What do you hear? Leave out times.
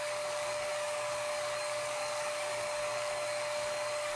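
Earlex 5500 HVLP spray station's turbine running steadily, blowing air and paint through a hand spray gun: an even rush of air with a constant whine over it.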